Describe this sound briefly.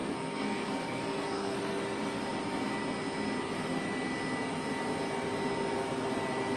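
Hoover SteamVac Widepath upright carpet cleaner running steadily as it is worked across carpet, a constant motor whine over an even rushing suction noise.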